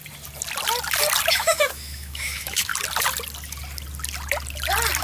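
Swimming-pool water lapping and trickling, over a steady low hum, with a single sharp click a little before the end.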